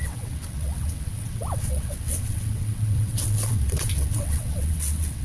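Northern bobwhite quail giving a few short, soft calls, some of them rising, over faint clicks of pecking and scratching in hay and a low steady rumble.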